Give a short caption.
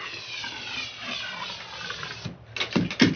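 Ramrod scraping as it slides down the barrel of a 20-gauge flintlock muzzleloader, pushing a thin cardboard wad down onto the shot.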